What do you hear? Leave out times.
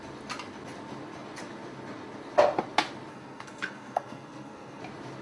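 Eggs being cracked one after another for pastry dough.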